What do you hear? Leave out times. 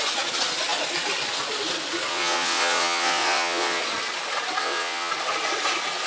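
Steady rush of a waterfall pouring into a pool, with splashing as two polar bears swim and dive in the water.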